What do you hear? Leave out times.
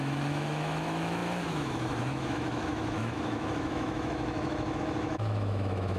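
Pulling tractor's diesel engine held at high revs under full load as it drags a weight-transfer sled.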